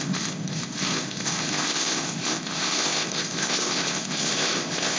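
Thin plastic packaging bag crinkling and rustling as it is gripped and pulled, in an irregular run of small crackles with one louder crackle about two-thirds of the way through.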